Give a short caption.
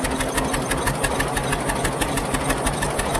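1922 International Harvester 10-20 Titan tractor's two-cylinder engine running under load, a steady rapid beat of firing pulses.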